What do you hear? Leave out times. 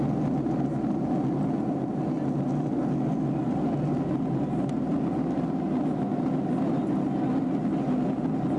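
Cabin noise of a Boeing 757-351 airliner in cruise, heard from a window seat over the wing: a steady, loud drone of the engines and air rushing past the fuselage, strongest in the low-mid range and unchanging throughout.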